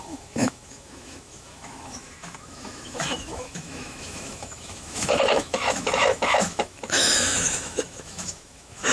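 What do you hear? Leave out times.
Hens clucking softly in barrel nest boxes.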